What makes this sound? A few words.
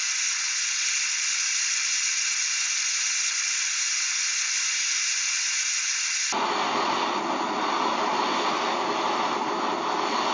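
gas torch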